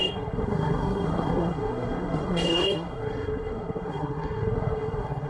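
Motorcycle engine running at low speed in slow traffic, with a short horn toot right at the start and another nearly three seconds in.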